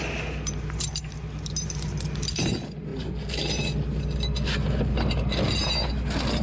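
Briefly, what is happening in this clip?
Tow chains clinking and rattling as they are handled and hooked to a car, with several sharp metal clanks.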